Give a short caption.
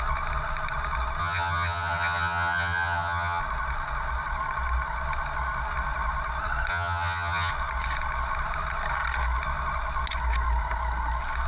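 Electric motor and gear whine of an Axial SCX10 RC crawler, picked up by a camera mounted on the truck as it drives through shallow floodwater and wet leaves, over a steady low rumble.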